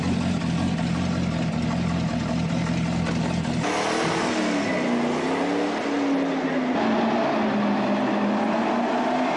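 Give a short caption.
Hot rod roadster engine idling steadily.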